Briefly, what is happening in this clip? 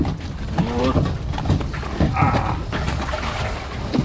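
A person's short wordless vocal sounds, a few brief rising and falling calls, over a steady low hum.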